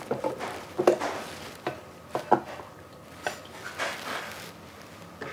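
Scattered light clicks and knocks of tableware on a restaurant table. Near the end a metal ladle strikes a plate as cubed radish kimchi is served.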